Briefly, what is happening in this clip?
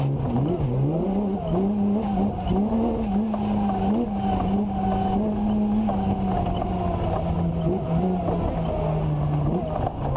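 BMW M3 engine of a TMC off-road racer driven hard, heard from the cockpit, its revs stepping up and down through gear changes and lifts. Scattered knocks and rattles run over it.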